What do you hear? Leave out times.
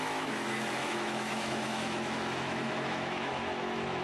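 Two drag-racing cars launching from the starting line. Heavy low engine note.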